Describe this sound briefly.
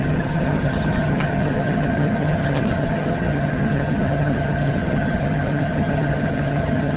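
A car engine idling steadily, heard from inside the car: a constant low hum with a faint steady whine above it.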